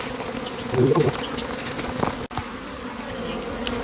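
Honeybees buzzing faintly around their opened ground nest, the buzz swelling briefly about a second in as a bee passes close. A small click comes a little after two seconds.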